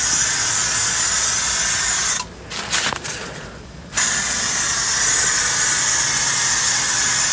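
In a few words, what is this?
aerosol spray can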